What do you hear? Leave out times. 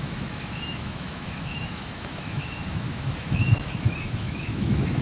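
Evening outdoor ambience.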